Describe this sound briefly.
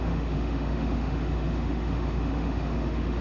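Steady low hum of room or appliance noise.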